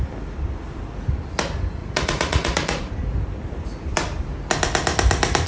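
Radial shockwave therapy handpiece firing pulses into the upper back: a single click, then a rapid run of clicks at about twelve a second. After a pause comes another single click, then a second, longer run near the end.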